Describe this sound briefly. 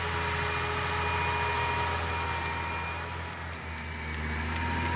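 Massey Ferguson 6465 Dyna-6 tractor engine running under load while pulling a cultivator through the soil, with a steady whine over the engine note. It gets louder as the tractor passes close by, its whine falling in pitch as it goes.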